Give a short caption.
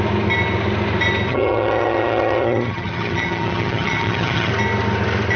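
Freight train's diesel locomotive sounding its air horn as the train rolls slowly.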